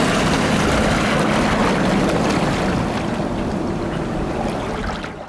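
Water rushing and splashing along a moving boat's hull, with no motor heard over it. It fades gradually and cuts off abruptly about five seconds in.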